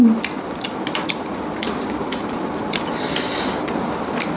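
Close-miked eating sounds: chewing and mouth clicks, with scattered small clicks and a brief hummed "mm" near the start. A louder click comes near the end.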